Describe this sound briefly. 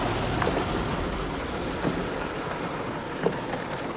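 Heavy hurricane rain drumming on a car's windshield and body, heard from inside the moving car.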